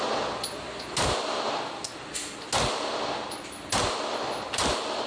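Semi-automatic pistol fired slowly in an indoor range booth: five sharp shots about a second to a second and a half apart, each echoing off the walls.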